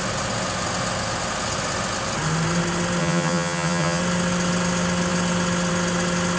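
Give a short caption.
GMC C8500 knuckle-boom truck's engine idling steadily.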